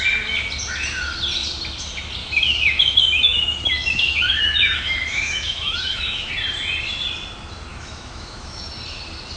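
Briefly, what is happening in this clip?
Woodland songbirds singing and chirping over one another in a dense spring chorus.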